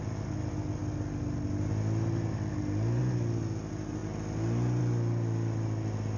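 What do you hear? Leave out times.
Yamaha snowmobile engine running at speed, its pitch rising and falling again and again as the throttle is worked, over a steady rush of track and wind noise.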